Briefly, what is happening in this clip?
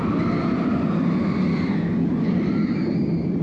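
B&M wing coaster train running through its layout, heard from the front row: a loud, steady rush of wind and track noise, with higher tones that rise and fall over it.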